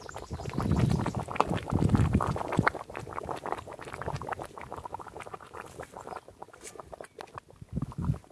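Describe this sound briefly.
Thick goat head gravy boiling in a large pan, a dense run of small bubbling pops and plops.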